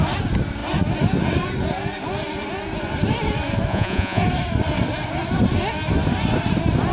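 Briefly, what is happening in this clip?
Small engines of several radio-controlled off-road buggies buzzing together at a high pitch that keeps rising and falling as the cars accelerate and back off around a dirt track.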